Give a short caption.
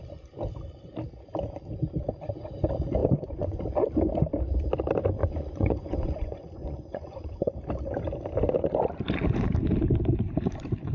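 Muffled underwater water noise beside a capsized kayak: sloshing and bubbling with many small knocks.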